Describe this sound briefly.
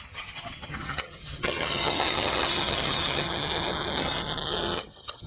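G&G CM16 Carbine electric airsoft rifle firing full-auto in a fast, continuous stream, played back at double speed.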